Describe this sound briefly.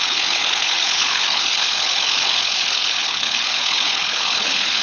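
Vintage Rivarossi Edison model tram's small electric motor and gears running steadily with a high whine.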